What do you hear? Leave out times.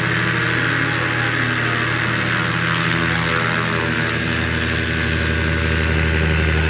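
Paramotor trike's engine and propeller running steadily at power as the trike rolls across a grass field.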